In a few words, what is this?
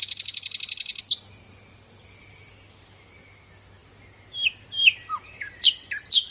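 bird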